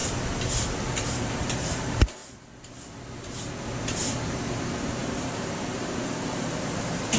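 Steady machine hum in a food-truck kitchen. A single sharp knock comes about two seconds in, after which the hum drops away briefly and swells back up.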